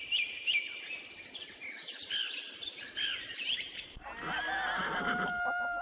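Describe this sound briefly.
Birdsong.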